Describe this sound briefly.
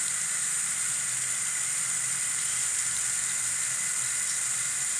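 Bathroom sink faucet running, a steady stream of water splashing onto the drain.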